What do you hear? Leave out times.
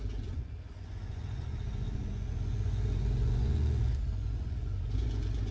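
Semi truck's diesel engine running under load.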